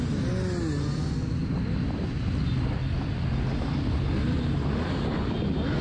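A large group of motorcycles riding together: a steady engine and road drone, with engine notes that swell and fall several times as bikes rev and pass.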